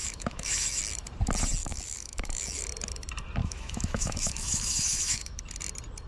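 Spinning fishing reel being worked by hand, with whirring and clicking from its gears and line, and a few louder knocks about one and a half and three and a half seconds in. A steady low rumble of wind on the microphone runs underneath.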